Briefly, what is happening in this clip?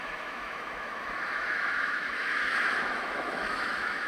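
Steady rushing noise of a bicycle ride heard from a bike-mounted camera.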